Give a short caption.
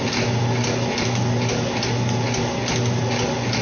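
Old Atlas metal shaper running a finishing cut, taking 12 thousandths off a cast steam-engine box bed.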